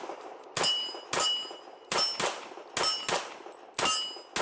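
Bul Armory Radical 2011 competition pistol in .40 caliber firing about nine rapid shots, mostly in pairs, each followed by the ringing clang of hit steel targets.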